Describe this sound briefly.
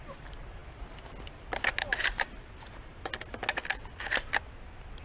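Close handling noise from a shotgun and body-worn camera: two short runs of sharp clicks and knocks.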